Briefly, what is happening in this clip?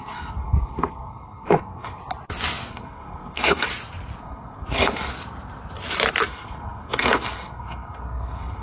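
Kitchen knife cutting whole peeled onions on a wooden cutting board.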